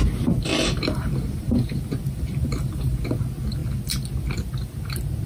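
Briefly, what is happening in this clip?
A person quietly chewing a bite of firm Babybel Light cheese.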